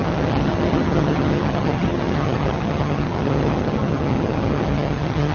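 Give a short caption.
Steady rushing outdoor ambience, a wind-and-surf-like noise.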